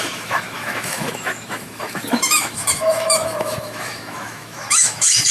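Dog whining, with two loud, brief, high-pitched yelps near the end.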